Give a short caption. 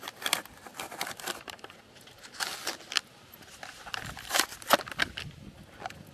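Plastic sandwich packaging being handled, crinkling in a series of irregular sharp crackles.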